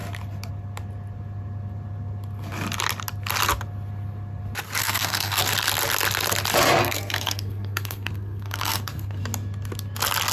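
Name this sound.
baking paper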